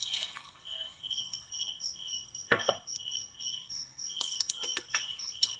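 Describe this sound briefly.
Crickets chirping in a steady run of short, high-pitched pulses, under the clinks, taps and knocks of kitchen work: jars, utensils and a ceramic mixing bowl handled, and an egg cracked into the bowl.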